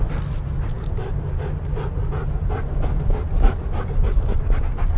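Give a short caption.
A dog panting close to the microphone. Under it runs a low rumble, with many small quick knocks from the camera mount jostling as the dog moves.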